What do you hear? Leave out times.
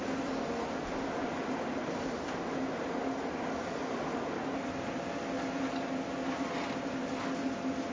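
Grain-handling machinery running with a steady drone and hum as a gravity wagon unloads shelled corn into the receiving pit.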